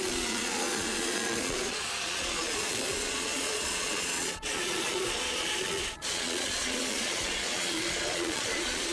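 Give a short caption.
Angle grinder with a cut-off wheel cutting through the rusted sheet steel of a truck door, its whine wavering with the load.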